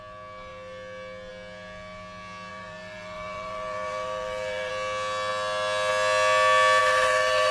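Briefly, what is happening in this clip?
Federal Signal Thunderbolt 1000T civil defense siren sounding a steady full-alert tone. The pitch holds level.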